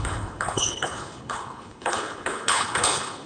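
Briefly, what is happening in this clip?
Table tennis rallies: the plastic ball clicking off rubber paddles and bouncing on the table in quick exchanges, in three bursts with pauses between points.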